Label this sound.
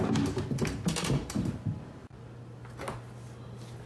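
cat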